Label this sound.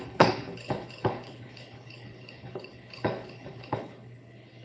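whisk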